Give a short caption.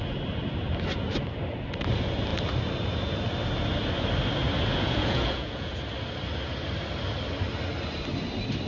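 Class 156 diesel multiple unit running slowly through the station. There is a steady low engine rumble.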